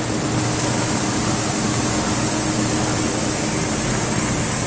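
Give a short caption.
A 2004 Ford Ranger pickup's engine running as the truck moves slowly, a steady low running noise with a faint hum.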